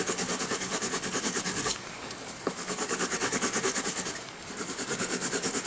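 Green colour pencil shading on drawing paper: quick back-and-forth strokes, about six a second, making a faint scratching, with two short pauses.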